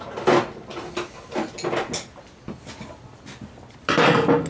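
Screwdrivers being fetched from a toolbox: a few sharp knocks and clatters of tools, then a longer, louder rattle about three and a half seconds in as a drawer is worked.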